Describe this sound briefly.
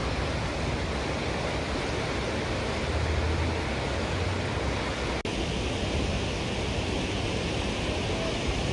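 Steady rushing of a fast, rocky mountain river mixed with road traffic noise.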